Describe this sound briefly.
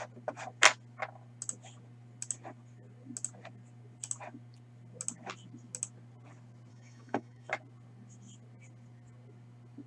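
Irregular clicks and taps of typing on a computer keyboard and clicking a mouse.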